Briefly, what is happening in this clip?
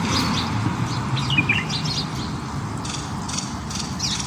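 Birds chirping.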